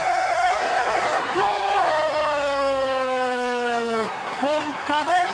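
Football TV commentator's drawn-out goal call: one voice holds a steady shout, then a second, longer shout that slides gradually down in pitch, over stadium crowd noise.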